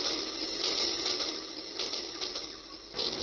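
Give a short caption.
Battery-powered toy train running on plastic track, its small gear motor and wheels making a rapid, regular mechanical clicking.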